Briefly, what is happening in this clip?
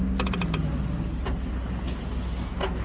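Steady low drone of a sailing yacht's inboard engine under way, mixed with wind and water noise.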